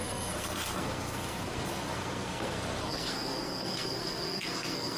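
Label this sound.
insect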